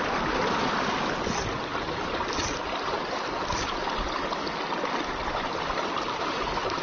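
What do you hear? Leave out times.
Small rocky mountain creek running steadily over stones and riffles.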